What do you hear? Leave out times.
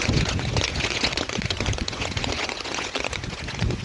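Rain falling and pattering close to the microphone, a dense irregular spatter of fine ticks, with uneven low rumbles coming and going.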